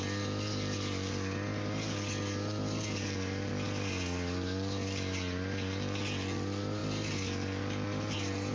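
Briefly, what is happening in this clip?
Brush cutter engine running hard as the cutting head slashes through grass and weeds.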